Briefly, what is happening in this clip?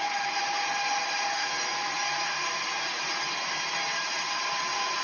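Portable band sawmill running, its band blade sawing lengthwise through a squared log with a steady whine over the cutting noise.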